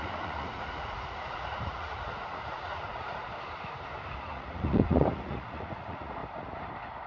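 Distant electric trains running on the line, a steady rolling hiss and rumble of wheels on rail as a six-car Urban Liner limited express passes a two-car local train. A brief low buffet of wind on the microphone about four and a half seconds in is the loudest moment.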